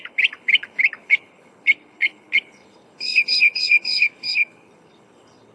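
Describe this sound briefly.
Northern mockingbird singing: a long run of varied phrases, each repeated several times before switching to the next. The phrases range from evenly spaced single chirps to fast chattering series and buzzy trills.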